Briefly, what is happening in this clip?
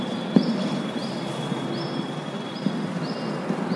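Marker pen writing on a whiteboard: soft scratching with scattered light taps.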